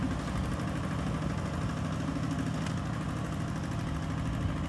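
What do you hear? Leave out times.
Diesel engines of a Kubota four-wheel tractor and a Kubota RT140 two-wheel tractor working under load in deep mud, the engine pitch rising and falling with the throttle.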